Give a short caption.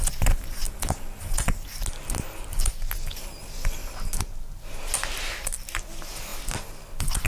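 Close-miked crackly clicking and scratching from a small plastic lip gloss tube and its wand being handled and tapped right at the microphone, with hand movements at the microphone; the clicks come thick and irregular throughout.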